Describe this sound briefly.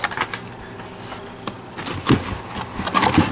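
Carded toy cars being handled and pulled from a cardboard case: plastic blister packs and card backs clicking and rustling against the cardboard.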